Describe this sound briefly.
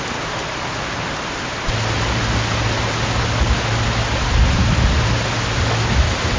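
Heavy rain falling steadily, a dense hiss of rain on leaves and ground. The sound shifts abruptly a few times.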